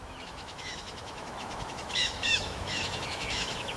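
Nanday parakeets calling: faint rapid chattering, two louder calls a little after two seconds in, then more chattering.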